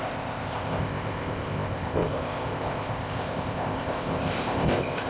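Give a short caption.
Hiroshima Electric Railway streetcars running along street track, a steady rumble of the cars on the rails.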